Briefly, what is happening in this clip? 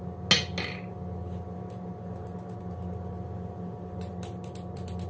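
Handheld metal mesh sieve tapped over a glass bowl while sifting flour.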